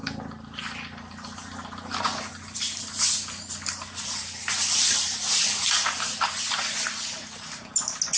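Dry leaf litter rustling and crackling as macaques shift about on it, a steady scratchy rustle through the middle, then a few sharp, loud crackles near the end.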